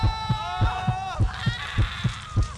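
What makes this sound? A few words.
soundtrack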